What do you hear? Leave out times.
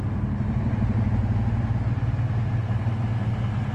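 High Speed Train pulling out: its Mk3 coaches roll past on the rails over a steady diesel drone.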